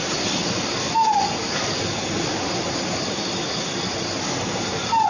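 Two short, falling squeaky calls about four seconds apart, typical of a baby macaque whimpering, over otherwise near silence.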